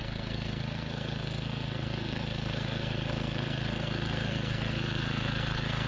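Small engine of a walk-behind reel mower running steadily as it is pushed along the grass, growing slowly louder as it comes closer. The machine is being used to roll the lawn rather than cut it.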